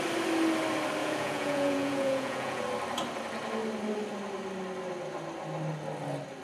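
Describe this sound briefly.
Table saw with a stacked dado set running at speed, cutting a rabbet along the edge of a wooden board in two passes.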